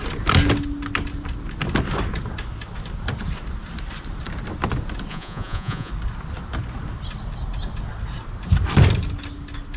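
A few scattered clunks and knocks as a transom-mounted trolling motor and its tiller extension handle are raised and moved, the loudest about eight and a half seconds in. A steady high-pitched insect chorus runs underneath.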